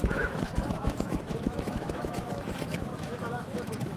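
A horse's hooves beating in a quick run as it sets off, growing fainter.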